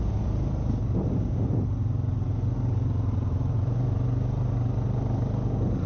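Honda ATV engine running at a steady pitch while the quad is ridden along a sandy trail, heard close up from on board.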